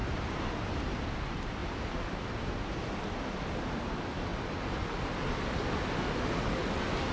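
Steady ocean surf breaking on a rocky shore, mixed with wind buffeting the microphone in low rumbles.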